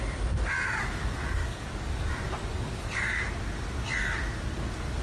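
Crows cawing in the background, about five short harsh caws spaced a second or so apart over a low steady background rumble.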